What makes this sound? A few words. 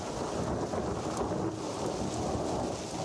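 thunderstorm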